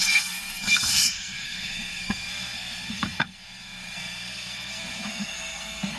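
Table saw ripping a board lengthwise along the fence, the cutting noise ending about a second in; the saw then runs with no wood in the blade, with a few sharp knocks of boards being handled.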